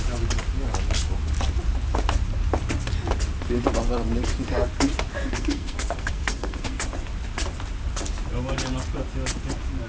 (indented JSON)
{
  "title": "Viktoriapark, Berlin, Deutschland - Kreuzberg monument, steps on stairs",
  "date": "2013-08-24 11:40:00",
  "description": "stairway, steps of visitors at the iron Kreuzberg monument, which gave this part of Berlin its name.\n(Sony PCM D50, DPA4060)",
  "latitude": "52.49",
  "longitude": "13.38",
  "altitude": "62",
  "timezone": "Europe/Berlin"
}